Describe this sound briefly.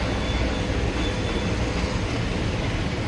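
Areca nut (supari) cutting machine running steadily: a low motor hum under a rapid mechanical rattle.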